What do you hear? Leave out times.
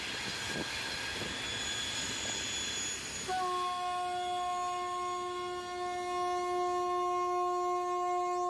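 A TEM2 diesel shunting locomotive's six-cylinder diesel engine running as it approaches, with a few knocks from the wheels on the track.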